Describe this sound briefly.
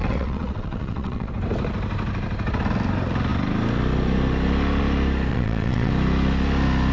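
ATV engine running while riding, its pitch rising and falling again and again as the throttle is worked.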